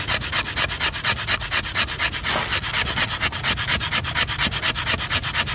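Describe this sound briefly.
Fire plough in use.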